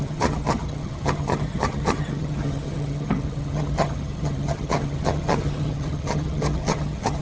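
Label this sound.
felting needle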